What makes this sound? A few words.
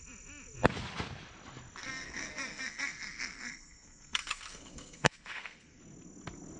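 insects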